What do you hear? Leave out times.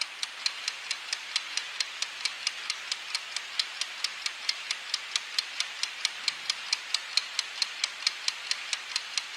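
Mechanical wind-up kitchen timer ticking: faint, light, rapid and perfectly even clockwork ticks.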